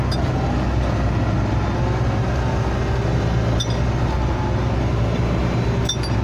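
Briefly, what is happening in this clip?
A 4x4's engine running and road noise heard from inside the cabin while driving slowly. The engine note rises and falls a little, with a few light clinks.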